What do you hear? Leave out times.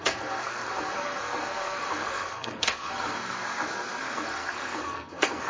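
Passap E8000 knitting machine knitting rows under its motor drive.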